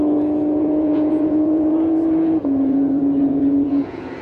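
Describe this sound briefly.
GT race cars passing one after another at speed, engines revving hard and changing pitch in steps through gear changes, rising and falling as each car goes by.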